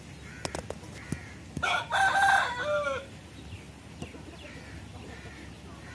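A rooster crows once, a call of about a second and a half starting about two seconds in and ending on a falling note. Faint clucks and a few clicks come before and after it.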